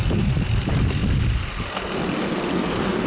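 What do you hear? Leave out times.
Wind rumbling over the microphone while riding a bike along a dirt trail, with tyre and trail noise under it.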